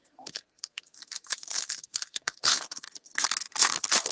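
Hobby pack of 2012 Panini Prizm Baseball cards being torn open by hand, its wrapper crinkling and ripping in a series of short, separate crackles.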